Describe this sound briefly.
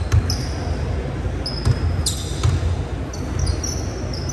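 Rubber-soled sneakers squeaking on a hardwood basketball court and a basketball bouncing. The squeaks are short, high and scattered, some sliding in pitch; the bounces are irregular dull thumps.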